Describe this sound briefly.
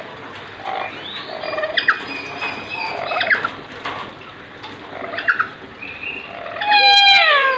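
Caged lories calling: scattered short chirps and whistles.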